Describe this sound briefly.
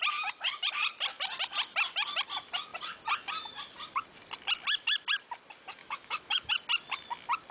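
Small puppies yapping and whimpering.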